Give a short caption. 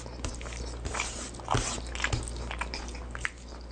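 Close-mic eating sounds: a person biting and chewing mouthfuls of pinakbet, with soft wet chewing clicks and a few louder bites, over a steady low hum.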